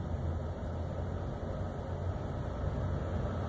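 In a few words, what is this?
engine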